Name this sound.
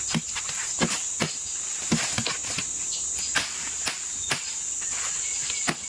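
insects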